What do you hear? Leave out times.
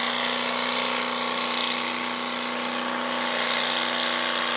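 Modified vintage pickup truck's engine held at high revs at a steady pitch while it drags the weight sled.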